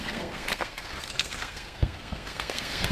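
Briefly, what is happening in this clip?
Leaves of standing corn plants rustling and crackling as they are pushed through and handled, with many scattered sharp clicks.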